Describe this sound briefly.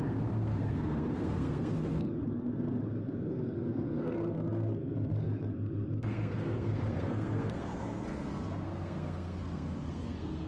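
Dirt-track race car engines running hard, rising and falling in pitch as they rev, with cars passing.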